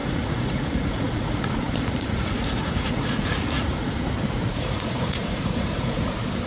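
Hand brushing flour across a wooden board, faint scratchy rubbing with scattered light taps, and one sharp tap about five and a half seconds in as the ball of dough is set down on the board.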